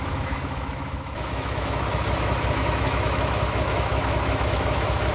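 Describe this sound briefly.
Mack MP-8 diesel engine of a 2022 Mack Granite dump truck idling steadily.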